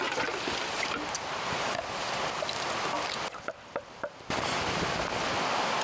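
Liquid boiling hard in a wok over a wood fire, a steady sizzling hiss with scattered sharp pops and crackles. It drops away briefly about three and a half seconds in, then comes back as a steady boiling hiss.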